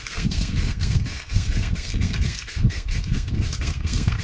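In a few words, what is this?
spray can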